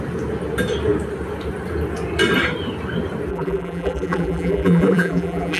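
Metal perforated slotted spoon (jhara) clinking and scraping against a metal kadhai while dal vadas are turned in hot frying oil: a few separate knocks, the loudest clatter near the end as the spoon is set down.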